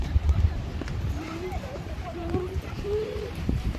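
Horse walking on sand, its hoofbeats coming as dull, irregular low thuds, with faint voices of other riders.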